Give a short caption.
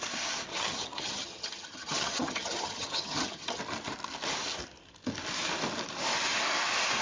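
Cardboard carton, styrofoam packing pieces and a plastic wrapping bag rustling and scraping as a printer is worked out of its box by hand.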